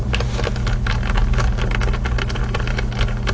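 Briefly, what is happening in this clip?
Small screws being driven into a laptop's plastic bottom case with a precision screwdriver: a long run of light clicks and taps of the tool and screws against the plastic.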